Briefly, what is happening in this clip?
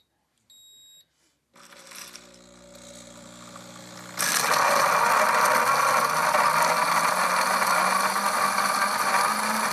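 Pampered Chef Cooking Blender running its smoothie program.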